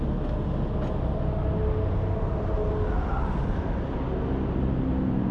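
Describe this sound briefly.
Highway traffic on a bridge.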